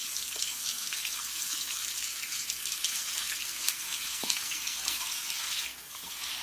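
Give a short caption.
Water pouring in a steady stream through a plastic seasoning container into a large stockpot, rinsing the leftover seasoning into the pot.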